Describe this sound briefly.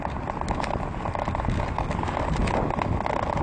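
Ride noise from a moving bicycle picked up by a handlebar-mounted camera: irregular clicks and rattles over road noise.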